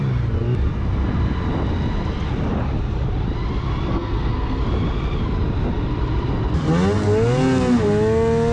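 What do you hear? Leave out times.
Arctic Cat Catalyst snowmobile's two-stroke engine revving up and down repeatedly as the sled is ridden through deep powder.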